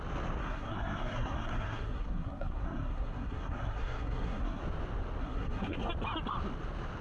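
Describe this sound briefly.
Strong wind buffeting the action camera's microphone in a steady rumble, over choppy, wind-driven shallow bay water.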